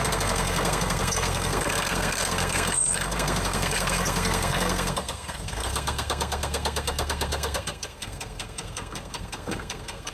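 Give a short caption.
Allis-Chalmers lift truck's four-cylinder turbo diesel engine running, its speed rising and falling several times as the forklift is driven.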